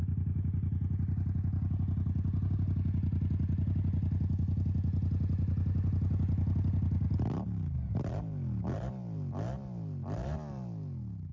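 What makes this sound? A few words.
motorcycle engine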